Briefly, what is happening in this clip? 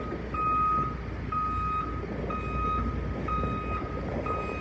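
Caterpillar excavator's diesel engine running as the machine tracks down off a lowboy trailer.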